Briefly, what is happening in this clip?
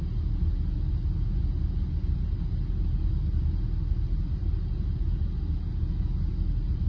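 Steady, unchanging low rumble of a car engine running, with most of the sound deep and bass-heavy.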